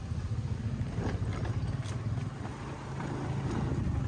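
Wind buffeting the microphone, a low irregular rumble that dips a little twice, with faint voices in the background.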